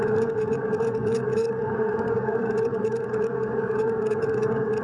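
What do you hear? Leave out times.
A bicycle riding at about 30 km/h: a steady hum of tyres rolling on pavement mixed with wind on the microphone.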